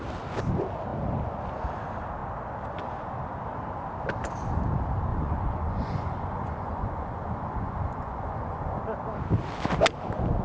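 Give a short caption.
A golf iron striking a ball off the turf.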